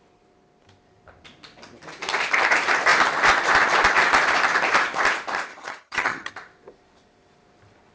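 Audience applauding. It builds up about one and a half seconds in, holds loud for a few seconds, then dies away to a few last scattered claps.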